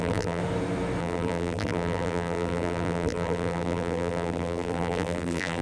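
Steady hum and rumble inside an MTA Long Island Rail Road M7 electric railcar, with a constant drone. A few small clicks and one louder knock near the end.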